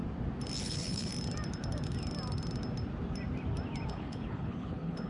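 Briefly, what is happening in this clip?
Ultralight spinning reel being cranked to retrieve a lure.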